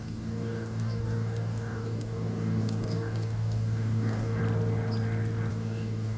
Genappe, Belgique - Ferns growing
A quite uncommon sound...
I was walking threw the forest. My attention was drawn to a strange sound in the pines, it was a permanent and strong cracking. I through of the pines, but, going near the trunks, I heard nothing. It was coming from the ground, into the ground or perhaps near the ground.
I through about insects, but digging, there were nothing special.
In fact, it's the ferns growing. Wishing to understand, I put a contact microphone into the ground, crackings were here too. Also, I went back in this forest by night, and there were nothing excerpt a beautiful moon. Crackings are here only with the sun, and (almost) only in the thick and dense heaps of dead ferns. Digging into, there's small green young ferns.
To record this sound, I simply put two binaural microphones in an heap of dead ferns. I guess the crackings comes from the new ferns, pushing hardly the ground into the humus.